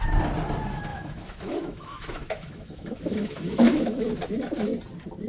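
Racing pigeons cooing in the loft, low repeated coos, with one sharp knock about three and a half seconds in.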